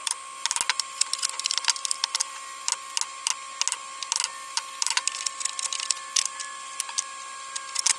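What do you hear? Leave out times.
Irregular light clicks and taps of hand tools being handled and set down on a wooden bench, over a faint steady hum.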